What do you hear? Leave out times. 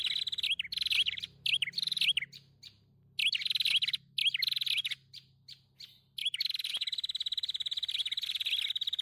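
Prenjak (prinia and tailorbird) calls played as a bird-trapping lure.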